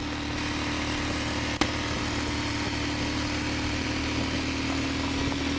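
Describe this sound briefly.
Motorcycles riding along at road speed.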